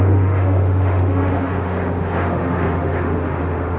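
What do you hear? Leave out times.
Twin-turboprop airliner passing overhead.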